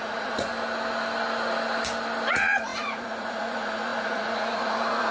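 Small hot-air popcorn maker's fan motor running steadily, with a few sharp pops of kernels going off against its metal mesh lid. At the very end the machine is switched off and the motor's pitch starts to fall as it winds down.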